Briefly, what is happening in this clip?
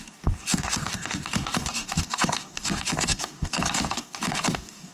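A knife blade chopping and shaving a freshly cut wooden fork as it is whittled into a slingshot frame.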